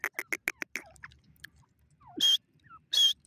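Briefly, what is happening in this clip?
Grey francolin calling: soft, short falling chirps come and go throughout.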